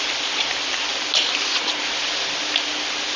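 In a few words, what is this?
art supplies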